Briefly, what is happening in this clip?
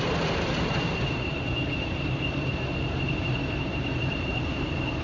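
British Rail Class 50 diesel-electric locomotive running close by, a continuous low engine sound with a steady high-pitched whine over it.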